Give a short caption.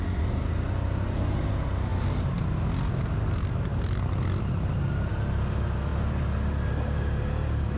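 ATV engine running under way, loud and steady, its pitch rising and falling a few times with the throttle as the quad crosses rough grassland, with a haze of wind and brush noise over it.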